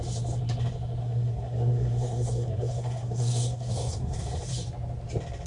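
Gloved hand rubbing a light coat of epoxy over a stainless steel tumbler: a handful of faint, short rubbing swishes, the loudest about three seconds in.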